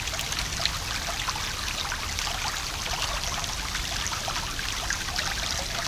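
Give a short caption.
Small shallow brook bubbling and trickling over stones in a steady, even rush.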